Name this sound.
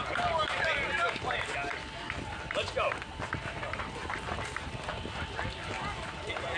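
baseball game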